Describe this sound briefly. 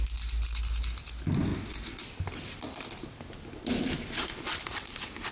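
Screwdriver backing out the small screws of an ATV carburetor's diaphragm cover.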